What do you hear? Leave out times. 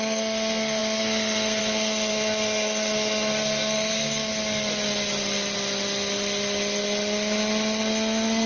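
Vacuum motor of a carpet extraction cleaner running with a steady whine, its pitch shifting slightly as the suction nozzle is worked over car carpet. A steady hiss of air runs over it.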